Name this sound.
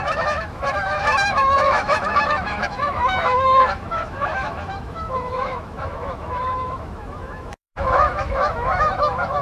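goose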